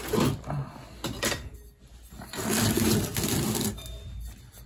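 Tools and small metal parts being moved around on a wooden workbench: a few separate knocks, then about a second of rattling clatter near the middle.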